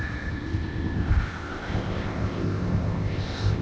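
Low, steady outdoor rumble of vehicles with a faint engine hum through the middle, and a single sharp click just after the start.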